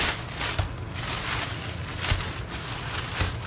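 Plastic packaging rustling and crinkling as packets of craft supplies and bubble mailers are pulled out of a plastic mailer bag, with irregular crackles and a few soft knocks as items are set down on the table.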